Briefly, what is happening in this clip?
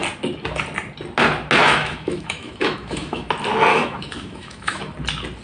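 Close-up eating sounds of gado-gado with crisp krupuk crackers: irregular crunching, chewing and wet mouth sounds, in scattered sharp bursts.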